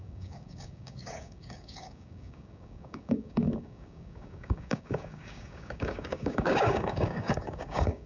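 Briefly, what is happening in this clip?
Small plastic novelty toy capsules handled and snapped open.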